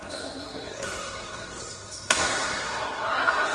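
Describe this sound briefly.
Badminton rackets hitting a shuttlecock in a rally.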